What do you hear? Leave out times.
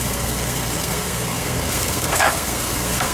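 Meat skewers sizzling on an electric grill.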